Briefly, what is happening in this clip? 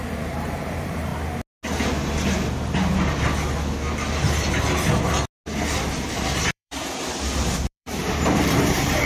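Heavy machinery engine running steadily with a low hum, with voices in the background.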